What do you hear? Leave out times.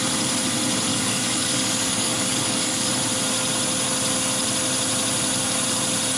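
Chinese mini lathe running steadily under power, with the motor-driven compound slide feeding a turning tool along a long taper in mild steel.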